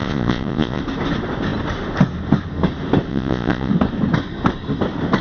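Frecciarossa train's wheels clacking over rail joints as it moves through the station tracks, heard from inside the carriage: sharp, irregular clacks several times a second over a steady rumble of running noise.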